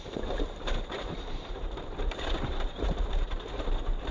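Vehicle coasting with its engine off along a rough dirt track: tyres crunching and crackling over gravel, with a low rumble of wind on the microphone.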